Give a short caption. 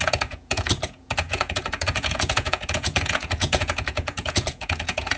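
Fast, continuous typing on an iMAGiC G Keyboard II plunger-switch keyboard.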